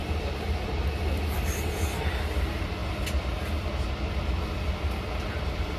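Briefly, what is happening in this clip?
Steady low rumble with a noisy hiss over it, the sound of rail traffic at a commuter-rail station platform.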